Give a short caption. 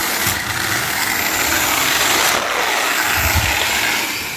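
Two Lionel No. 60 toy trolleys running together on three-rail track: a steady whirring and rattling from their small electric motors, gears and wheels, with a few short low thumps.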